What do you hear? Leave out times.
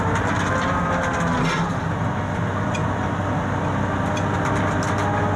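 Rotary bored-pile drilling rig working: a steady engine hum under a whine that rises and falls in slow arcs several times, with a couple of sharp knocks along the way.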